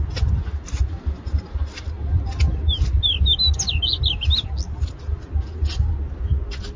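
A small bird twitters in a quick run of high chirps about two and a half to four and a half seconds in. Under it are scattered short clicks and scrapes of a hand trowel working loose soil, and a low rumble.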